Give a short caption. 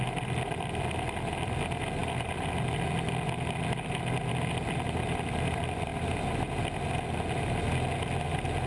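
Piper PA-18 floatplane's piston engine and propeller droning steadily in cruise flight, with wind rushing over the outside-mounted camera.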